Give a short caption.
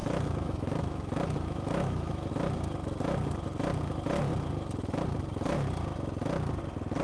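Dirt bike engine revving and easing off again and again as the bike is ridden along a bumpy trail, its pitch falling and rising with the throttle and gears.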